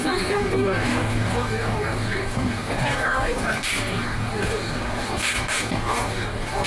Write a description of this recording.
Walking through the fruit and vegetable market, Binaural recordings, Zoom H4n+ Soundman OKM II